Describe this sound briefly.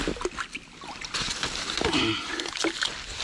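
Shallow water sloshing and splashing as a hooked blue catfish is landed at the water's edge, with irregular knocks and rustling from handling among sticks and dead leaves.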